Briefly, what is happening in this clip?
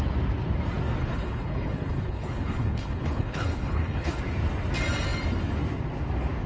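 Double-stack intermodal freight cars rolling slowly across a steel deck bridge, making a steady low rumble of wheels on rail.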